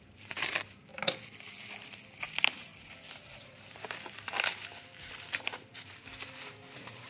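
Bubble wrap and cardboard packaging crinkling as hands handle it, in short irregular rustles about every second or so.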